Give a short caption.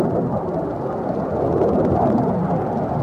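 A steady aircraft roar, loud throughout, overlays an approaching steam locomotive working a train.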